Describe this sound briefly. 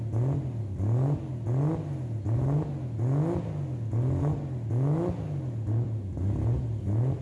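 2JZ straight-six in a Mitsubishi Starion, exhausting through a 4-inch Vibrant Performance muffler.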